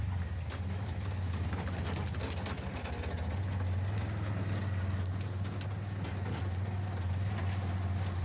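Auto-rickshaw's small engine running steadily as it drives, a constant low hum, with scattered clicks and rattles over it.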